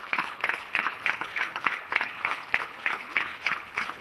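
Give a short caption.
Theatre audience applauding a curtain call, the clapping falling into a steady rhythm.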